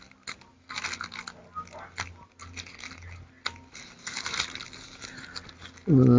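Plastic packaging rustling and crinkling in irregular bursts as a cable is unwrapped from its bag. Near the end a man's voice starts with a long, drawn-out sound.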